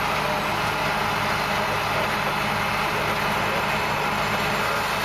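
Large John Deere four-wheel-drive articulated tractor's diesel engine running steadily at close range, with an even low drone.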